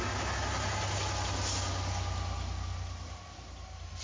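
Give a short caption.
A train running through the station close by.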